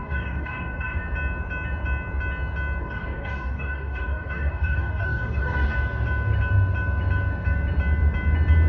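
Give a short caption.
A train passing close by: a continuous low rumble under a steady high-pitched ringing.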